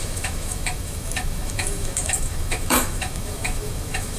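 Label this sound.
ticking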